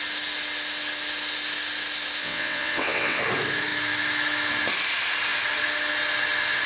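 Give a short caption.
High-speed router motors of a CSR-700 automatic stair trencher running with a steady whine while routing housings into a wooden stair stringer. The cutting noise grows and eases several times as the heads work through the board.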